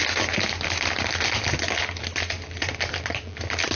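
A gummy candy wrapper being crinkled and handled while someone works to get it open: a run of small crackles, busiest in the first two seconds and then sparser.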